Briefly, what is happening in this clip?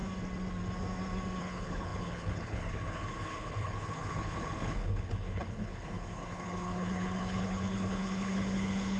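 A cadet kart's single-cylinder engine at racing speed, heard from a camera mounted on the kart. Its pitch climbs steadily along the straights and drops sharply into the corners, again and again, over steady rushing noise.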